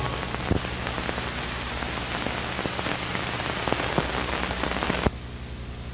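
Soundtrack noise of an old television recording: an even hiss with scattered faint crackles and clicks over a steady low hum. The hiss drops noticeably about five seconds in.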